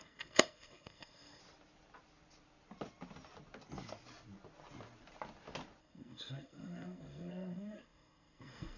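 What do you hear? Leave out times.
Handling of a cardboard model-kit box and its bagged plastic parts on a desk: light rustling and taps.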